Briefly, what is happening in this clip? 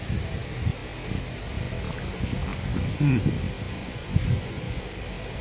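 Soft chewing and mouth sounds of someone eating, heard as scattered small low clicks over a steady background hiss.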